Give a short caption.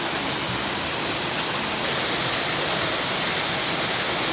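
Steady rush of water churning into a polar bear pool, like a small waterfall, even and unbroken throughout.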